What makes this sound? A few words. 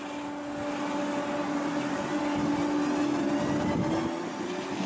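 electric train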